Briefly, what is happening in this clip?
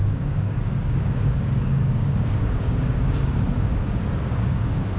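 Vespa scooter engine running under way, mixed with a steady low wind rumble and road and traffic noise.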